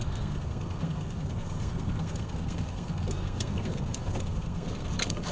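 Boat's outboard motor idling in neutral, a steady low rumble, with a few light clicks near the end.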